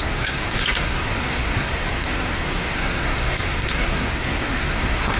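A handful of sparse, sharp clicks from a computer mouse and keyboard, over a faint steady room hiss.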